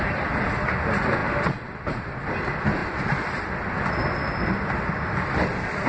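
Passenger train running along the track, heard from inside the carriage: a steady rumbling noise with a few sharp clicks of the wheels over the rails. The noise drops briefly about one and a half seconds in.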